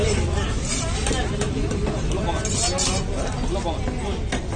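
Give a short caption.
A heavy knife chopping through fish on a wooden log block, a few sharp knocks at irregular intervals.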